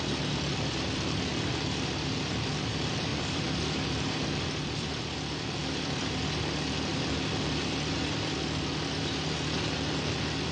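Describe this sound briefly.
Motorcycle engine running at a steady cruising speed, with loud wind noise rushing over the microphone.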